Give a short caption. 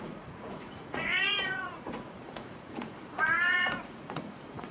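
A cat meowing over and over.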